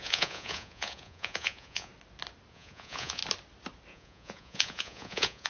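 Plastic snack packaging crinkling as it is handled, in several short spells of rustling.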